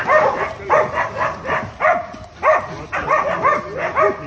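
Hog-hunting dogs barking in a steady run of short barks, about three a second, which points to the dogs baying a hog they have found.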